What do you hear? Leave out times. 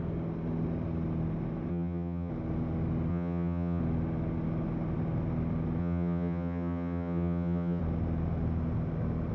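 High-wing light aircraft's piston engine and propeller droning steadily in flight, heard inside the cabin, holding a constant pitch.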